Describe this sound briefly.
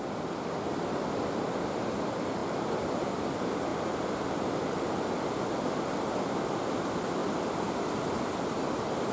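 Naena Falls waterfall.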